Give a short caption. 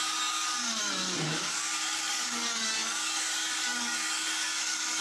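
Electric oscillating cast saw, fitted with a vacuum hose, running continuously as it cuts through a fibreglass cast.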